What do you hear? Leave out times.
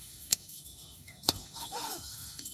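Distant shouting voices over a steady wind rumble on the microphone.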